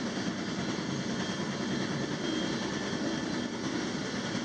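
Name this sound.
freight train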